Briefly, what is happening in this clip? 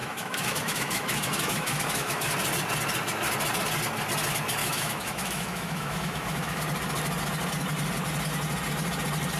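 De Havilland DHC-2 Beaver's Pratt & Whitney R-985 nine-cylinder radial engine being started: a whine rising in pitch as it cranks.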